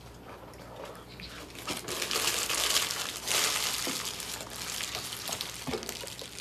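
Close-up crinkling and rustling of fast-food packaging being handled, growing about one and a half seconds in and loudest in the middle before easing off.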